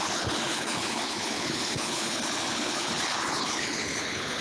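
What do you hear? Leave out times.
Shallow mountain creek running over stones and gravel, a steady rush of water, with a few sharp clicks on top.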